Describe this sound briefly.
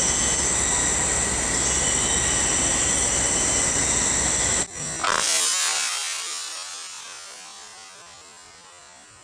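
Steady insect chorus with several high ringing tones.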